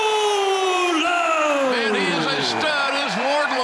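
A ring announcer calling out the winner's name in one long, drawn-out shout that slowly falls in pitch, with a second voice joining about a second in and shorter calls near the end, over a cheering arena crowd.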